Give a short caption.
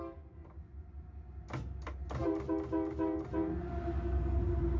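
Air horn of GE AC44i diesel locomotives: a short toot.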